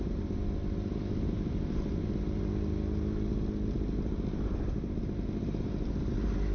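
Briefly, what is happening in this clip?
Vespa PX 150's single-cylinder two-stroke engine running through a DRC Victory Racing aftermarket exhaust while riding.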